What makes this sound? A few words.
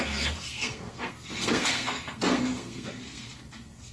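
clicks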